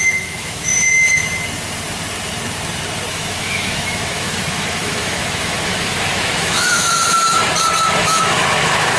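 5 inch gauge live-steam model of a Southern Railway Class L1 4-4-0 locomotive running along a miniature railway track and coming closer, growing louder from about six and a half seconds in. Two short high-pitched tones sound near the start, and a few more short tones come as it nears.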